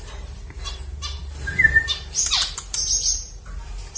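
Small cage finches chirping: a short whistled note about two seconds in, then several sharp, high chirps, some sliding down in pitch, in the second half.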